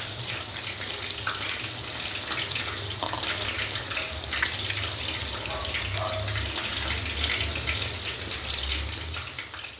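Chicken wings deep-frying in a wok of hot oil: a steady, dense sizzle and crackle of bubbling oil as the wings cook through on their underside. The sizzle fades away near the end.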